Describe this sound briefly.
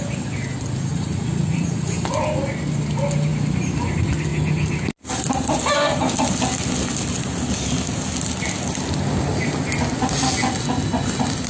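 Chickens clucking now and then in short calls over a steady low background hum.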